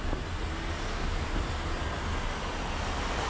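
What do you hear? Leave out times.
Car driving through town traffic: steady road and engine rumble.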